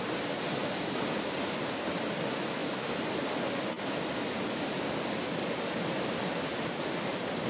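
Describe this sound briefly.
Waterfall pouring down a rock face into a pool: a steady, loud rush of falling water.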